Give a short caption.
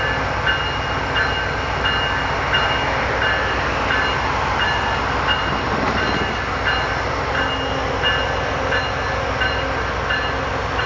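Railroad crossing bell ringing in steady, evenly spaced dings at an active grade crossing, over the low rumble of an approaching Amtrak diesel passenger locomotive.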